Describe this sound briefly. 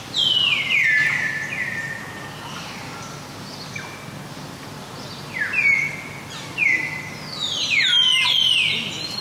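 Bird calls.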